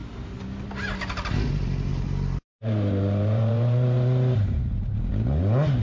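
A motorcycle engine running. After a sudden break, a second motorcycle with a large slip-on silencer idles steadily, then is blipped three times in quick succession near the end, the pitch rising and falling with each rev.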